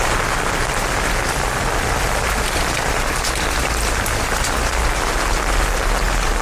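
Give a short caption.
Steady rain falling on wet pavement and roofs, with many small drops and drips ticking through it.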